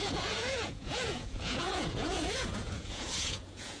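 Zipper on a camper's fabric window cover being pulled open in several quick strokes, a soft rasp whose pitch rises and falls with the speed of each pull.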